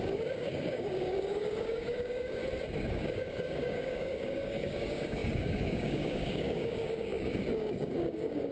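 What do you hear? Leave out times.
Go-kart running at speed, heard from onboard.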